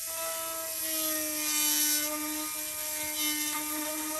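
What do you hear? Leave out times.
Small corded rotary tool with a fine burr grinding into high-density polyethylene: a steady high whine whose pitch dips slightly as the bit bites.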